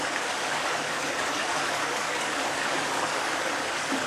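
A shallow creek flowing over rocks: steady, even running water.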